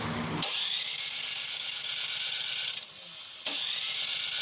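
The 208cc single-cylinder engine of a standard (non-quiet) Craftsman snow blower is pull-started and catches, then runs steadily. About three seconds in the sound drops away for roughly half a second and comes back abruptly with a click.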